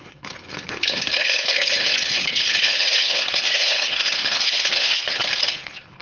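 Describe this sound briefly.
Dry Barilla sedani rigati pasta poured into a stainless-steel bowl, the short tubes clattering and rattling against the metal in two long pours.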